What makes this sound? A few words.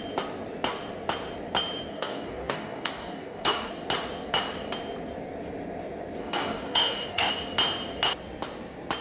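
hammer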